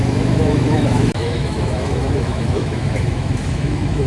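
Street ambience: a vehicle engine running steadily under the indistinct talk of a crowd of bystanders. The sound drops out for an instant about a second in.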